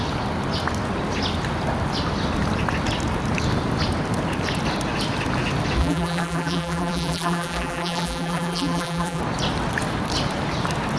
대한민국 서울특별시 서초구 양재동 126-1 :Yangjaecheon, Summer, Underpass Sewage - Yangjaecheon, Summer, Underpass Sewage
A recording at Yangjaecheon stream underpass.
birds chirping, rain gutter sound
여름 비온뒤 양재천 굴다리, 새소리, 빗물받이